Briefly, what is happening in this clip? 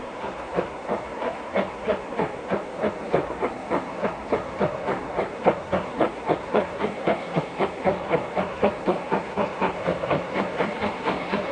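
LMS Stanier 8F 2-8-0 steam locomotive No. 48305 working a train, its exhaust beats in a fast, steady rhythm that grows gradually louder as it approaches.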